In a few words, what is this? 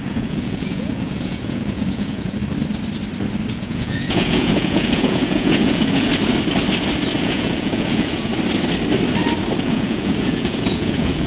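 freight train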